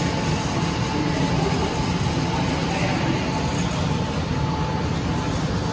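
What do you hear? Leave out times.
Steady room noise of a large indoor hall: a constant low rumble and hiss with a faint steady tone, no distinct events.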